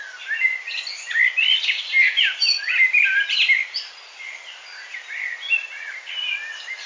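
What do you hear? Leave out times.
Small birds chirping and twittering, many short quick calls overlapping.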